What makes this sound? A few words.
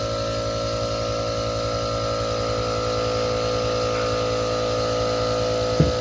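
motor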